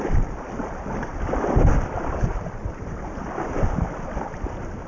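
River water washing and splashing around a motorbike being walked through a shallow ford, with wind on the microphone and a few low thumps, the strongest about one and a half seconds in.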